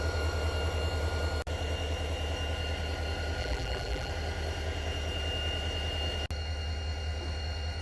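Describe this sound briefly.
Diesel-electric locomotive engine running as the CLP-class locomotive CLP9 moves slowly onto a turntable.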